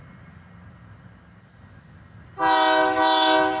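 The lead locomotive's air horn, on ex-Southern Pacific GE C44AC UP 6412 heading a Union Pacific freight, sounds one loud, steady chord of several tones. It starts suddenly near the end, over a faint low rumble from the approaching diesel locomotives.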